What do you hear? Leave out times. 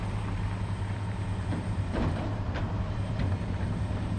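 John Deere 470G track excavator's diesel engine running steadily while the bucket scrapes soil, with a few scattered knocks.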